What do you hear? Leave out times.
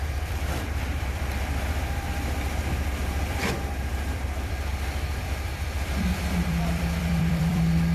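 Concrete pump engine running steadily as concrete is pumped into pool wall formwork, with a higher whine that comes and goes and two sharp knocks.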